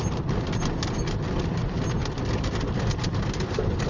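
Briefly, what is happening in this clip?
Automatic car wash heard from inside the car's cabin: a steady spray of water drumming on the roof and windshield.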